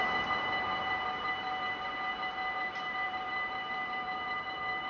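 Dutch level-crossing warning bell ringing steadily while the half-barriers come down to close the road.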